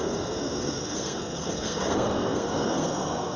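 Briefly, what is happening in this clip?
New York City Subway train moving along the platform: steady rumble and hiss of the cars running on the rails.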